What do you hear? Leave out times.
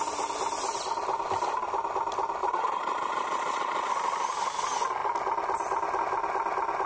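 Radio-controlled model dump truck running as its tipper bed raises to dump a mud load: a steady motor drone with a rapid, engine-like chugging that shifts in pitch a couple of times.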